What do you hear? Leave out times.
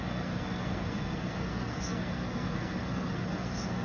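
Steady drone of a crane's engine running while it lowers a rooftop HVAC unit on its hook.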